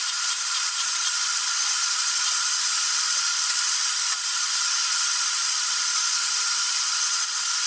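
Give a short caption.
Milling machine running steadily with a high-pitched whine and hiss while it takes small cuts to form the lobes of a model-engine camshaft held in a dividing head.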